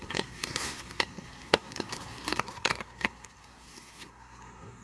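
Cardboard and plastic packaging of a replacement headlight bulb being handled and opened: a run of sharp clicks and rustles over the first three seconds, then quieter handling.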